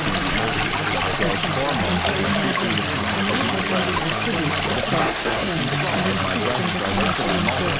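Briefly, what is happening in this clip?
Steady, unbroken water-like rushing noise, as of a stream or pouring water. It is the masking track that subliminal affirmations are laid under.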